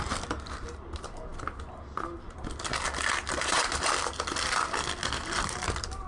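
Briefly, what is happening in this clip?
Foil wrappers of Topps Chrome baseball card packs being torn open and crinkled by hand, one pack after another.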